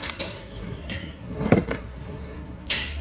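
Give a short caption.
Scattered clicks, clinks and knocks of a metal fuel-system cleaning canister and its brass hose fittings being handled and screwed together, over a steady low hum.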